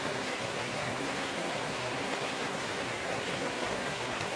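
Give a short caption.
Heavy rain falling steadily on roofs, with water pouring off the eaves.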